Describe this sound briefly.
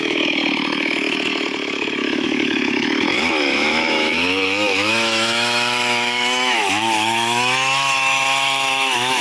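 Stihl MS 382 single-cylinder two-stroke chainsaw.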